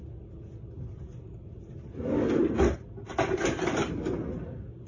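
Kitchen handling noises: a rustling scrape about two seconds in, a single sharp knock, then a second burst of rattling clatter.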